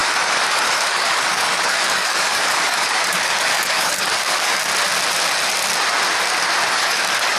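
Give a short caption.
Steady hiss of a bicycle rolling along an asphalt path, as picked up by a camera mounted on the moving bike, with scattered light clicks and rattles.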